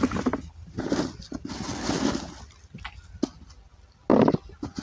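Hand rummaging through a plastic tub of garlic cloves, their dry papery skins rustling and crunching in three bursts. A short, louder handling noise comes about four seconds in.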